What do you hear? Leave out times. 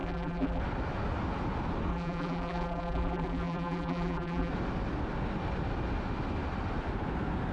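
Kawasaki Vulcan S 650's parallel-twin engine running under steady wind rush at riding speed.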